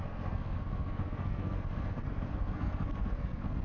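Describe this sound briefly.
Honda Shadow V-twin motorcycle engine running steadily under way, heard from the rider's position.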